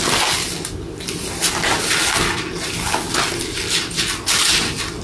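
Soft rustles of Bible pages being turned to find a passage, a few faint paper sounds in a row with the loudest about four and a half seconds in.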